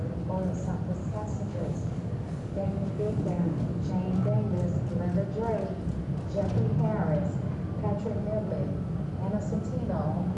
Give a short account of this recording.
waiting for a flight to Los Angeles, on a layover from Pittsburgh, after installing the Svalbard show at the Center for PostNatural History.